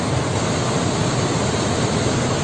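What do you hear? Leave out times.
Forest stream rushing over boulders, a steady, even rush of white water.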